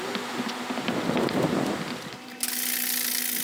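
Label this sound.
scrubbing metal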